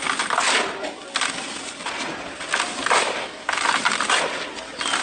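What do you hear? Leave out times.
Dry, powdery red dirt squeezed and crumbled by hand, pouring back down into a plastic tub.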